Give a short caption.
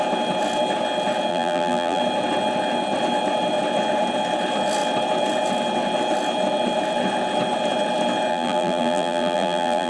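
Harbor Freight mini lathe running steadily with a steady whine from its motor and gear train, turning a camshaft between centres. A few faint clicks sound here and there over it.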